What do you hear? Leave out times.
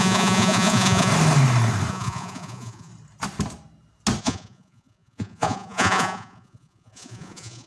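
Food processor motor puréeing tomatoes.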